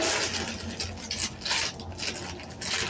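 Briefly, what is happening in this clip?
Clear plastic clothing bag rustling and crinkling as it is handled and pulled open.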